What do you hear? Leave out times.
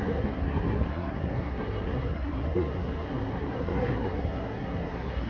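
Running noise of a JR East E231-0 series electric train, heard from the floor of a motor car.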